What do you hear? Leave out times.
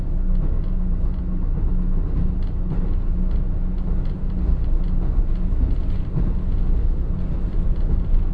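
Cabin running sound of a KiHa 54-500 diesel railcar with twin Niigata DMF13HS engines: a steady engine drone under the rumble of wheels on rail.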